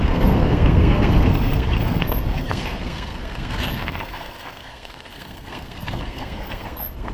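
Wind buffeting the camera's microphone and mountain bike tyres rolling over a gravel and dirt trail, with scattered rattles and clicks from the bike. The rushing fades about four and a half seconds in and builds again near the end.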